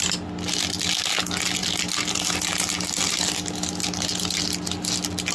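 Crinkly plastic snack wrapper being handled and torn open, an irregular run of crackling and rustling as an individually wrapped pastry crisp is unwrapped.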